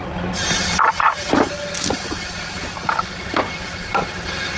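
Hammer knocking a wooden bed rail down into the slotted joint of a log leg: sharp wooden knocks, three in quick succession about a second in, then a couple of light taps and three more single blows spaced roughly half a second apart toward the end.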